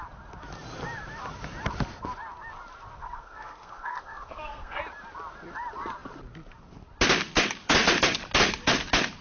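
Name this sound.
geese and shotguns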